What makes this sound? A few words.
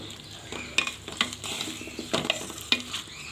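frying food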